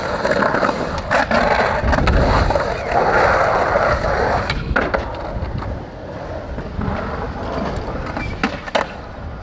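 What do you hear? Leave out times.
Skateboard wheels rolling over concrete ramps, the rolling noise swelling and fading with each run. Several sharp clacks of the board striking the concrete are spread through it.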